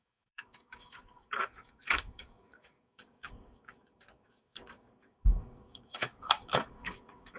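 Butcher paper crinkling and rustling as gloved hands unfold it and pull it away from a freshly heat-pressed neoprene coaster, with scattered light clicks and taps. It is sparse at first and busier in the last couple of seconds.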